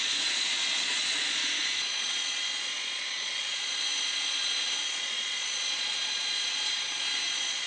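Angle grinder driving a pipe-polishing sanding belt around a steel tube: a steady high-pitched whine with the hiss of the abrasive belt on the metal. It eases off near the end and stops.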